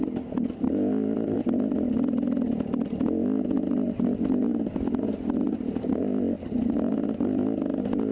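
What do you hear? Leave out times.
Dirt bike engine running hard up and down in pitch as the throttle is worked, with frequent brief drops where the throttle is cut. Short knocks and clatter sound through it as the bike rides over rocky ground.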